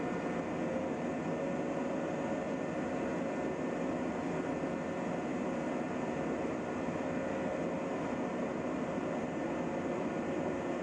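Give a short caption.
Electric trains standing at a station platform with their onboard equipment running: a steady hum made of several held tones over an even rumble.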